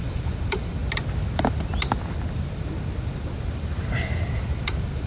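Small sharp clicks of feeder fishing tackle being handled while the feeder is swapped for a lighter one: a quick cluster between about a half and two seconds in, and one more click near the end.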